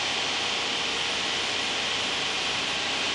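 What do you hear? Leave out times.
Mori Seiki Duraturn 2550 CNC lathe spindle spinning at about 2,000 RPM, a steady whir and hiss with some belt noise from the spindle drive.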